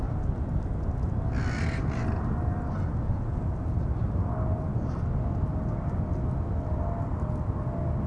Geese at Gas Works, Wallingford, Seattle, WA, USA - Geese eating grass
About fourty or so Canada Geese pulling up young shoots of grass as they slowly make their way toward me. Boats motoring past, air traffic, a cyclist, crows and various unidentified birds.
Sony PCM D50
12 August, 14:42